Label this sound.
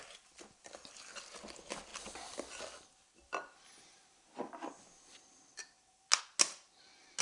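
mixing bowl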